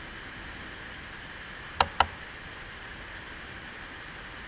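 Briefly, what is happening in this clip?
Steady faint hiss of recording background noise.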